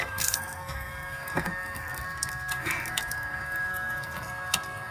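The camper's small electric sink pump runs with a steady whine while water flows from the faucet into a stainless sink, with a few light clicks from the faucet being handled.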